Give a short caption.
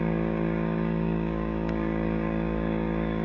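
Tracked ATV's engine running at a steady, nearly constant pitch while the quad rides over snow.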